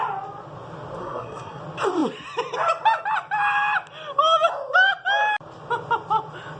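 A woman laughing hard in a run of short, high-pitched squealing bursts, starting about two seconds in and going on to the end.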